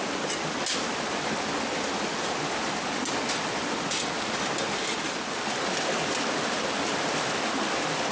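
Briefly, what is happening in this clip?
A shallow forest stream running over rocks: a steady rush of water.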